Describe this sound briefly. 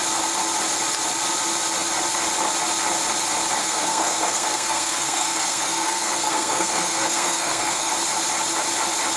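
Milling machine running steadily as a Woodruff keyseat cutter cuts a key seat into the grinding arbor's shaft under coolant: an even hum with a few steady tones and a constant hiss.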